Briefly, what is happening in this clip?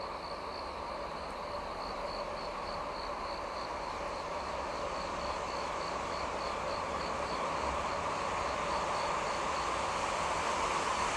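Freight train with an electric locomotive approaching through a tunnel.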